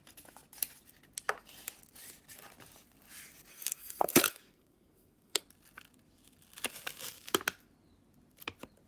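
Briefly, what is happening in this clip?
Opening a can of Pringles by hand: intermittent crinkling, clicks and tearing as the plastic lid is pried off and the foil peel-off seal is torn away.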